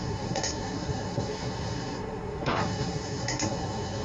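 A few faint computer mouse clicks in a quiet room: a light pair about half a second in, one sharper click a little before three seconds, and two more soon after.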